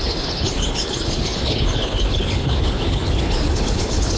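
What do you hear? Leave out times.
A chorus of birds chirping and trilling, many calls overlapping.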